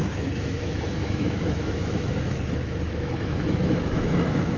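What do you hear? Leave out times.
Passenger train passing at speed.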